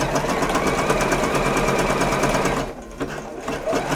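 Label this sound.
sewing machine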